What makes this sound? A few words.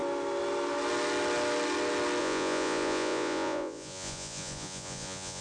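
steam whistle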